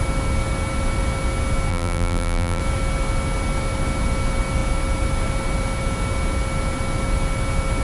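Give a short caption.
Binaural-beat sine-wave track: several steady pure tones, some mid-pitched and some very high, held unchanging over a constant hiss of noise.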